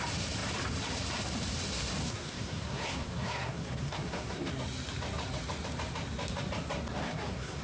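Wood fire burning in the firebox under a metal water boiler: a steady hiss with crackles that cuts off about two seconds in, then quieter, with scattered crackles and pops over a low rumble.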